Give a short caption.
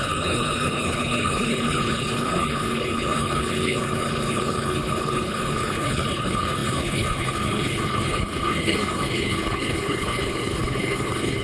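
Motorcycle engine running at a steady cruise.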